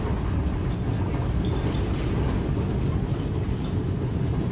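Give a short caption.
Vintage tram car running along the track, heard from inside its wooden passenger compartment: a steady low rumble of the running gear and wheels on the rails, with a few light clicks.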